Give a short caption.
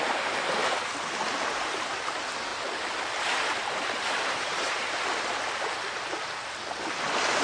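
Ocean surf: waves washing in on a shore, the rushing hiss swelling and falling back several times.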